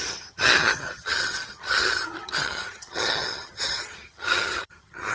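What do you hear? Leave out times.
A person breathing hard and fast close to the microphone, a quick steady rhythm of breaths in and out: winded from a steep uphill climb.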